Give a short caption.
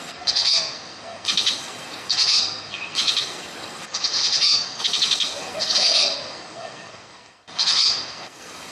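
Burmese shrike calling.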